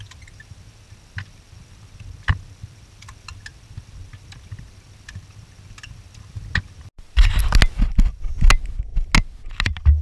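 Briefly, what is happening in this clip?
Scattered clicks and rustling of hands working on an ATV's wiring harness, handling wires and plastic connectors.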